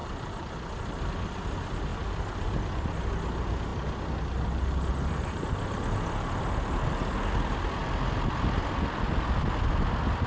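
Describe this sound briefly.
Steady engine and tyre noise of a car driving along a road, heard from on board, over a heavy low rumble.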